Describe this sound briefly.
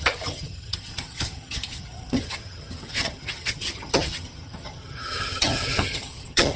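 Clicks, knocks and rustling as a front door's lock and lever handle are worked by hand and the door is opened, with a few footsteps.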